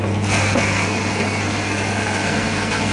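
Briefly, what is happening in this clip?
Electric aluminium birdseed (canary seed) cleaning machine running with a steady hum while dirty seed is fed into its hopper.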